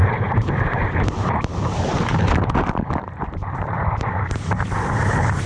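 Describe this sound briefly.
Wind buffeting an action camera's microphone while a bodyboard rides a breaking wave, with rushing water and many short sharp splashes of spray.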